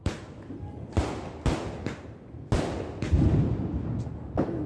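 Diwali firecrackers going off: about five loud, sharp bangs at irregular intervals, each ringing briefly off the surrounding buildings.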